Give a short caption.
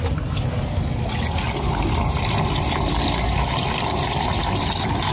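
Liquid pouring in a steady stream from a plastic jerrycan through a plastic funnel into a JCB 3DX backhoe loader's filler neck.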